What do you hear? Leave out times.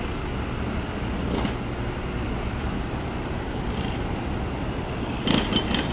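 Jackhammer breaking up sidewalk concrete in several bursts of rapid hammering, over a steady hum of passing street traffic.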